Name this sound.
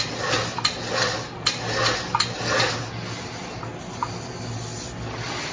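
bead roller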